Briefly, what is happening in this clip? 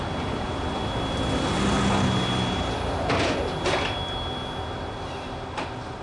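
Interior of a moving bus: a steady low engine and road rumble.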